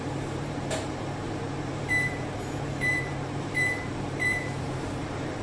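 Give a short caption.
IFB 23BC4 convection microwave's keypad beeping as its time buttons are pressed: four short beeps, a pause.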